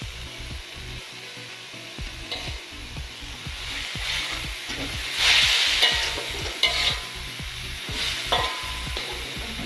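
Chopped button mushrooms and shredded chicken sizzling in a wok, with a metal spatula stirring and scraping against the pan in irregular clicks. The sizzling swells louder for about a second, about five and a half seconds in, and there are a few sharper knocks of the spatula after it.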